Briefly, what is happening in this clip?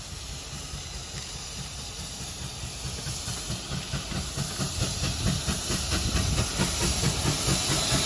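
Steam locomotive hauling a passenger train as it approaches and passes close by, its exhaust chuffing in a quick even rhythm that grows steadily louder.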